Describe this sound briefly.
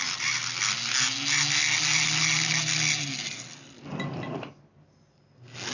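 Handheld rotary tool with a small wire brush running against the aluminium cylinder head around the valve seats, cleaning and blending the combustion chambers. It runs in three long bursts.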